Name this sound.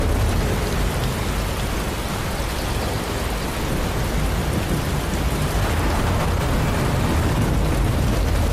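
rain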